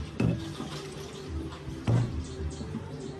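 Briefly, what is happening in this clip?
Hammer and steel parts knocking on a steel workbench as the bearings and rotor shaft of an air-conditioner motor are worked on: sharp metallic taps and clinks in scattered groups, some ringing briefly.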